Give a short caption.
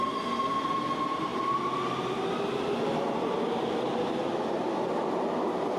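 1998 Breda A650 subway train pulling out of the station.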